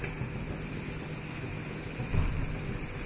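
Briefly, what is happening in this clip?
Wheat-flour puri deep-frying in hot oil: a steady sizzle, with about three light knocks of a metal spatula against the pan.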